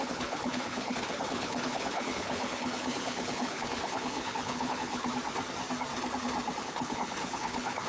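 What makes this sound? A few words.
water pump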